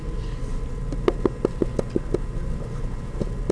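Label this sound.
clicks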